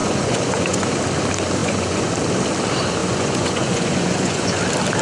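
Steady hiss of falling snow in woodland, with faint scattered ticks of flakes landing.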